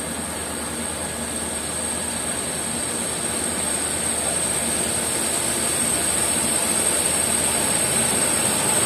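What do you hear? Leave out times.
Oncoming WDG4 diesel locomotives passing close by on the next track, heard from a moving train.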